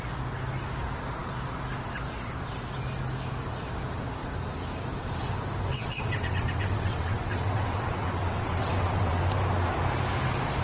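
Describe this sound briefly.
A steady, high-pitched chorus of singing insects trilling without pause, over a faint low hum.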